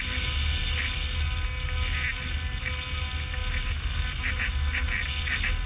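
Wind noise on the onboard camera of an RC flying wing in flight: a heavy low rumble with a steady whine and irregular raspy crackles, which come thicker near the end.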